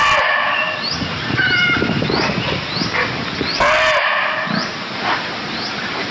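Barking deer (muntjac) giving two loud, harsh barks, each short and about four seconds apart, over a faint high chirp that repeats about every half second.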